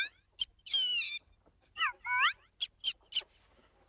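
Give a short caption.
Birdsong.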